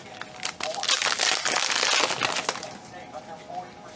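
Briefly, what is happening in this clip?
Foil wrapper of a 2018 Select football card pack crinkling and being torn open.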